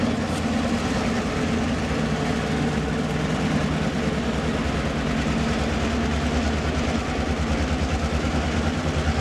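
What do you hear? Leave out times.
Diesel locomotives of a CN freight train running close by: a steady low engine drone over the noise of the wheels and cars on the rails.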